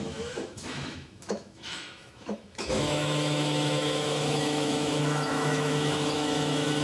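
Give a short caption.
Cylinder honing machine running as it hones the bores of a Toyota G16E three-cylinder engine block.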